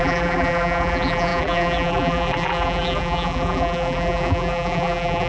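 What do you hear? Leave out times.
Distant earthmoving machinery running as a faint, steady hum, with small birds chirping now and then.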